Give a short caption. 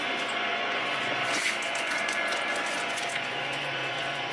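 Electric twin-shaft shredder running steadily with a motor whine and light clicks from its cutters.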